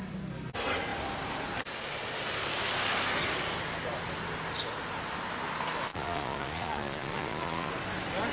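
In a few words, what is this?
street traffic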